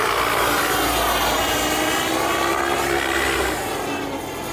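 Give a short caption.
Turbine-powered RAW 700 radio-controlled helicopter in flight: its turbine whine and rotor noise run continuously, sliding up and down in pitch and swelling in loudness as it swoops and passes overhead.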